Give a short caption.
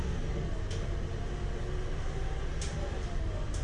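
Scania DC9 8.9-litre five-cylinder diesel of a Scania K230UB bus, heard from inside the cabin.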